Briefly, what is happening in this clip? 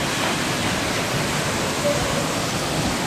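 Steady rushing of water from a rainforest creek and waterfall.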